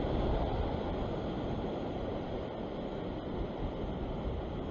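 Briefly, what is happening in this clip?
Ocean swell breaking and washing over a rock platform, a steady rushing that swells and eases, with wind rumbling on the microphone.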